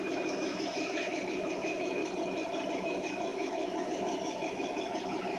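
Rockwell drill press running, a steady motor hum and whir with a few constant tones.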